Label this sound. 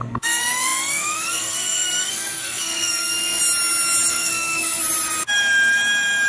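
power tool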